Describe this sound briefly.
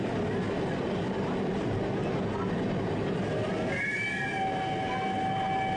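Steam locomotive's chime whistle blowing in several blasts while the train runs.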